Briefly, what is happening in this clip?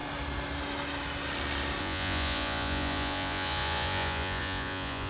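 Synergy E5 electric radio-controlled helicopter in a scale MD500 body flying: a steady whine of motor and rotor blades.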